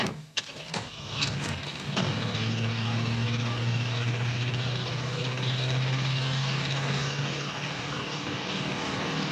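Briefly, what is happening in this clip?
An old car's engine running while driving, with steady road noise and a few sharp knocks.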